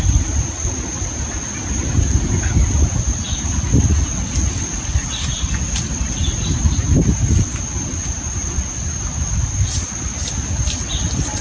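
Insects trilling in one steady high tone, with a few faint bird chirps and an uneven low rumbling noise underneath.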